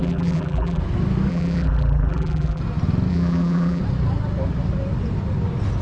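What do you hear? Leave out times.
Street traffic: motorcycle and car engines running past, with swells in the engine rumble as vehicles go by, amid the indistinct voices of people on the sidewalk.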